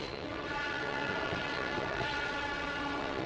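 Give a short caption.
Trains passing close on the tracks, a CSR Mitsubishi electric multiple unit and a container freight train: wheels clacking over rail joints with two brief high squeals.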